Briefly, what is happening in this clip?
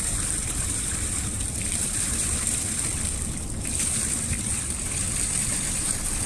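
Steady rush and gush of water stirred up between a large tanker barge and the lock wall as the vessel moves slowly past, over a low even rumble. A steady high hiss runs above it throughout.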